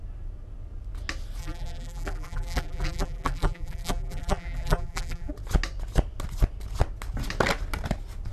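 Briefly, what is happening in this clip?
A tarot deck being shuffled by hand.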